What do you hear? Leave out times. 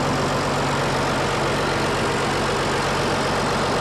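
International 826 tractor's six-cylinder engine running steadily at idle.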